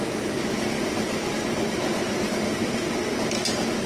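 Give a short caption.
Steady whirring room noise like a fan.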